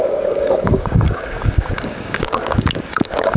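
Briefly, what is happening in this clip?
Muffled underwater sound through a waterproof compact camera's microphone: a steady dull rush with scattered clicks and knocks.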